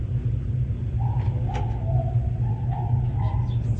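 A bird calling in a series of short, clear notes that step up and down in pitch, starting about a second in, over a steady low hum.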